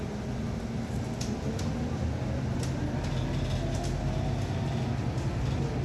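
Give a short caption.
City bus engine and gearbox heard from inside the passenger cabin while the bus drives, the engine note rising and falling in pitch several times as it pulls away and changes speed. The uploader says the drivetrain doesn't sound right and suspects an engine or gearbox problem.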